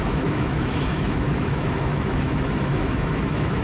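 Steady background noise: an even hiss with a low rumble and no distinct events.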